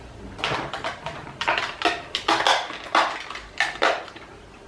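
A dozen or so sharp clicks and clacks of small plastic makeup packaging and lip products being handled and knocked together, bunched between about half a second and four seconds in.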